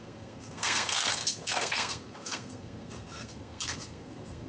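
A few faint, soft scrapes and rustles as lentil loaf mixture is moved and packed into a parchment-lined loaf pan.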